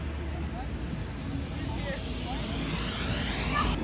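Steady drone of an electric air blower keeping inflatable play structures inflated, with faint children's voices calling a few times.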